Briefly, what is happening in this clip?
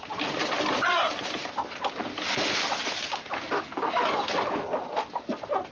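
Chickens clucking around a coop while a paper feed bag rustles and a plastic bucket is handled.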